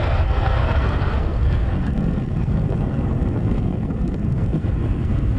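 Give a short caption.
Boeing 737-900ER's twin CFM56 turbofan engines at takeoff thrust during the takeoff roll: a steady jet roar with a deep rumble.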